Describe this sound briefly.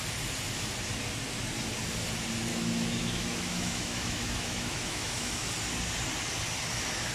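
Steady rain falling on wet pavement, a constant hiss with a low rumble underneath.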